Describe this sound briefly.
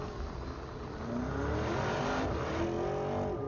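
Porsche Cayenne Turbo GT's 4.0-litre twin-turbo V8 accelerating hard, its pitch climbing in long rises that drop back at each upshift.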